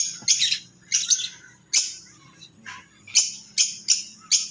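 Light hand-hammer strikes on metal in quick runs, about three a second, each a sharp high-pitched clink with a short ring.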